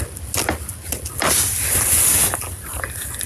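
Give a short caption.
Small plastic toy cat figurines being handled and set down on concrete: a few sharp clicks and taps with light scraping.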